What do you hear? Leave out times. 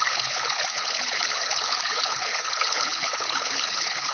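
Shallow stream running over rocks, a steady babbling rush of water.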